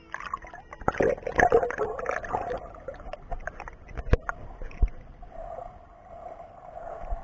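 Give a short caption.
Water sloshing, splashing and gurgling around a camera going in and out of the surface of a pool, with a few sharp knocks.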